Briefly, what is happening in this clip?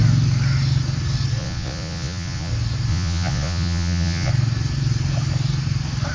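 A steady low rumble that swells and dips in level, with faint chirps above it.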